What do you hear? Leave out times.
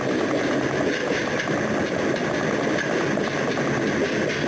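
Steady engine noise with a dense rattle, heard from a car keeping pace with a slow-moving blue diesel freight locomotive, the two engines blending together.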